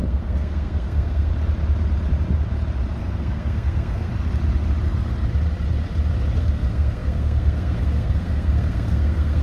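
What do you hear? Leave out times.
Massey Ferguson 65 tractor engine running steadily while pulling a plough through stubble.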